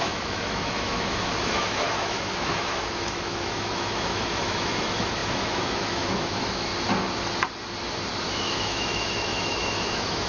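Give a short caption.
Steady loud rush of a commercial kitchen's ventilation.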